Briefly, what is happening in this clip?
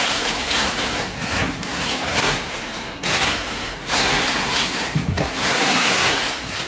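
Protective wrap rustling and crinkling in irregular swells as it is pulled off the back of a large flat-screen TV.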